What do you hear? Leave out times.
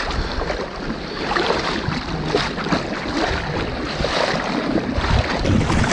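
Water sloshing and splashing as people wade through flooded timber, in uneven surges with low thumps from the steps.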